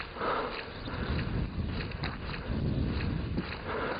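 A person breathing audibly close to the microphone, one breath about half a second in and another near the end, over low rumbling handling noise from a moving handheld camera.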